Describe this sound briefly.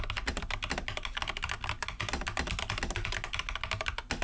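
Fast, continuous typing on a Lofree 1% mechanical keyboard with Kailh Jellyfish switches.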